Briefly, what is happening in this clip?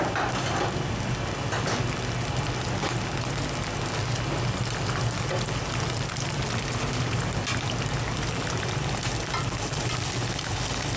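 Beaten egg sizzling in a nonstick frying pan over a gas flame, a steady crackly hiss with scattered pops over a low hum.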